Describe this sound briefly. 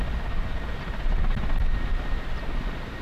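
Mi-17 helicopter running in a low hover: main rotor chopping, with a steady high whine from its twin turboshaft engines.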